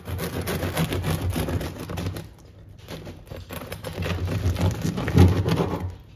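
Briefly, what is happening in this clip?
Serrated bread knife sawing through the hard crust of a freshly baked loaf on a wooden board: crackly, scraping strokes in several long runs.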